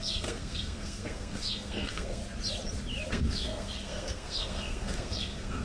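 A bird chirping over and over: short, falling high notes about two a second, faint, over a low steady hum. One soft thump about three seconds in.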